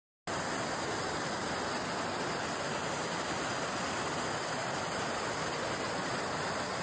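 Waterfall: a steady rush of white water pouring over a rock ledge. It cuts in abruptly about half a second in, after a moment of dead silence.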